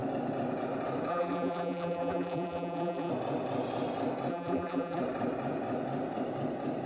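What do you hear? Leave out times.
Engine-sound units of 1/14-scale RC trucks playing a simulated diesel idle: a steady, evenly pulsing truck-engine rumble.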